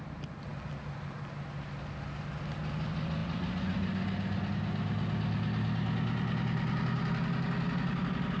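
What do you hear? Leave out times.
Diesel switcher locomotive engine running.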